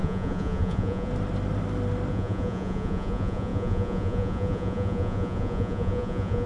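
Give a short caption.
Backhoe's diesel engine running steadily while digging.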